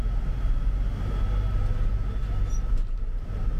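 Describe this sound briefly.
Truck engine running steadily, heard from inside the cab while driving: a deep constant rumble with a faint steady whine above it.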